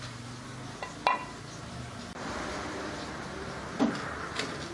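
Handling knocks as a marble slab and a circular saw are set in place on a wooden pallet: a sharp ringing clack about a second in and a louder, duller knock near the end, with no saw running.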